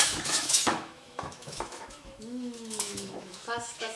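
Metal fork and knife clinking and scraping against a ceramic plate of pasta: a quick run of sharp clinks in the first second, then a few scattered taps.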